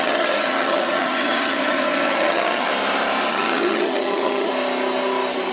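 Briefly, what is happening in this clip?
1968 Honda RA301 Formula One car's 3-litre V12 engine running steadily during warm-up.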